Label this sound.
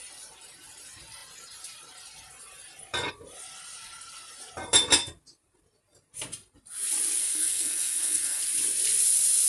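kitchen tap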